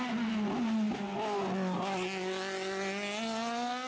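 Single-seater race car engine at high revs. Its pitch eases down through the hairpin to a low point about two seconds in, then climbs steadily as the car accelerates away.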